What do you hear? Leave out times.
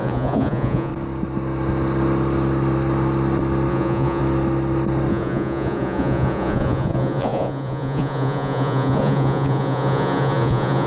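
Honda 8 hp four-stroke outboard kicker motor running at a steady throttle, pushing the boat along, with water rushing past the hull. A few sharp knocks come through.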